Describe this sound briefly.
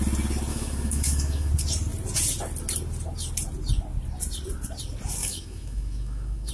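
Grapevine leaves and branches rustling, with scattered sharp clicks and snaps as the vine is pruned by hand.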